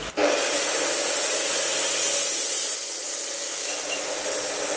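Steady hiss of a large pot of water at a hard boil, steaming as greens are blanched in it; it starts abruptly just after the beginning.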